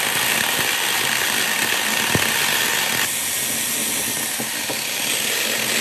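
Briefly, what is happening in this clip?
Electric chainsaw running steadily as its chain cuts into the top of a wood stump, a constant motor whine under the cutting noise.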